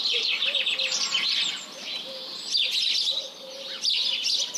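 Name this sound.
songbird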